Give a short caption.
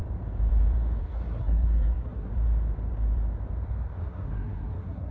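Car cabin noise while driving: a steady low rumble of engine and tyres on the road, swelling and easing slightly.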